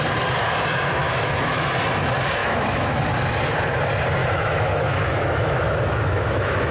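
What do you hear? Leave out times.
Airbus A320's twin turbofan engines spooling up to takeoff thrust.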